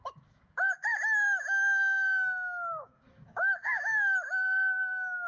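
Rooster crowing twice. Each crow opens with a few quick up-and-down notes, then holds one long note that sags at the end; the second follows close after the first.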